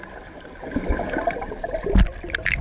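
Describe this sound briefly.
Water heard through a submerged camera's waterproof housing as a swimmer moves underwater and breaks the surface: muffled sloshing and gurgling broken by many sharp knocks and splashes.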